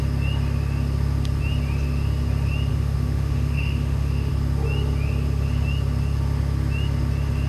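Steady low hum under an evening chorus of short rising chirps, coming irregularly about twice a second, with one faint click about one and a half seconds in.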